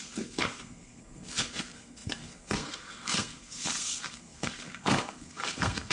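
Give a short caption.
Heavy sheet-steel panel being manhandled off a rolling cart: scattered knocks, scrapes and footsteps.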